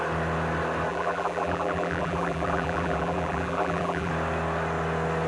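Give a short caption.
Morbark Tornado 15 chipper's engine running steadily at high speed, about 2,400 rpm.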